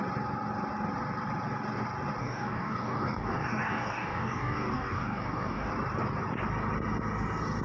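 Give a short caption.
Engine and road noise heard from inside an open passenger vehicle moving along a highway.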